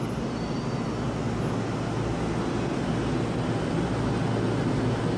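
Yokohama Municipal Subway Blue Line train, set 3321 with Mitsubishi IGBT-VVVF drive, pulling into an underground station: a steady low rumble of wheels and running gear that grows slowly louder as the train comes alongside the platform.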